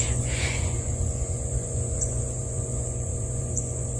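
Steady high-pitched insect chorus with a low rumble underneath, and a brief soft rustle about half a second in.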